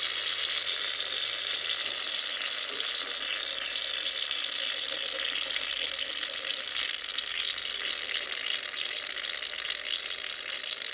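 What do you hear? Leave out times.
Aerosol can of foam hissing steadily as it is sprayed. It is nearly empty, so the foam comes out runny.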